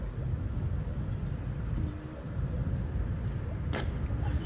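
Steady low rumble of outdoor street ambience, with a single sharp click about four seconds in.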